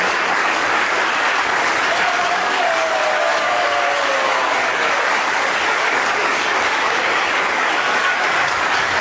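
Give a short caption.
Audience applauding steadily, a long, unbroken round of clapping, with a voice or two calling out through it.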